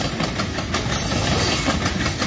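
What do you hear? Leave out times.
Freight train of loaded rock hopper cars rolling past at close range: a steady rumble of steel wheels on rail, with irregular clicks and clacks as the wheels cross rail joints.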